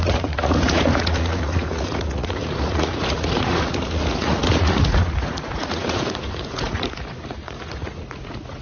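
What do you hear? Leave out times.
Plastic potting-mix bag crinkling as soil pours out of it into a plastic planter tier.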